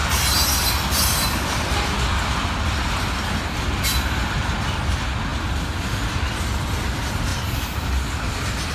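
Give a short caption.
Freight cars of a Norfolk Southern train rolling past: a steady low rumble and rattle of steel wheels on the rails.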